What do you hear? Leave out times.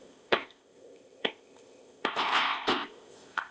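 A spatula knocking and scraping against a Blendtec Twister blender jar while thick cocoa hazelnut paste is scraped down between blending runs. Scattered sharp knocks.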